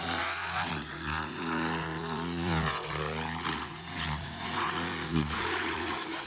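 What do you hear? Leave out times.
Align T-Rex 600E electric RC helicopter spooling up.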